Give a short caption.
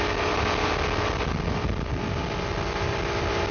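Mercury outboard motor driving a speedboat at speed.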